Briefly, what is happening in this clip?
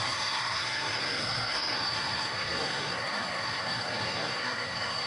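HO scale model train of CN diesel locomotives and a caboose moving slowly along yard track.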